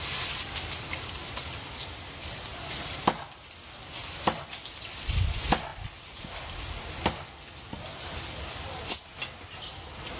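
Dead tree stump being chopped at by hand: a series of sharp wooden knocks and cracks, irregularly spaced at roughly one a second from about two and a half seconds in, one of them with a deep thud near the middle, over a steady high hiss.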